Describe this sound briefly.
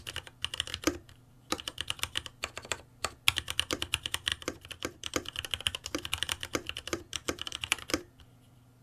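Typing on a Varmilo Summit mechanical keyboard.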